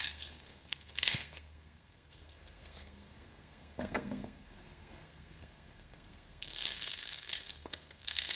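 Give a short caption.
Small dried clay balls being pulled apart by hand: a series of short tearing bursts with pauses between.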